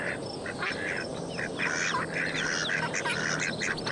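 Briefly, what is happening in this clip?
Small flock of domestic ducks quacking: a busy, overlapping run of short calls.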